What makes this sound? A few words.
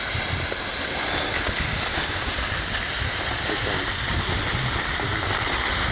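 skis on snow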